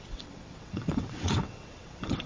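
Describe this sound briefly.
Stiff cardboard game cards being handled and laid down on a wooden table.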